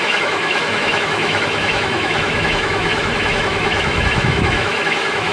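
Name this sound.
engine cranking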